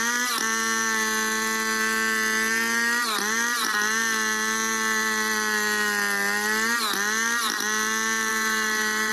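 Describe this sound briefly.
Stihl 070 two-stroke chainsaw ripping lengthwise through a squared log in a freehand milling cut.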